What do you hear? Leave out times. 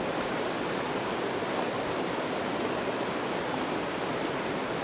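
Small waterfall on a mountain stream, white water pouring over a rock ledge into a pool with a steady, even rushing.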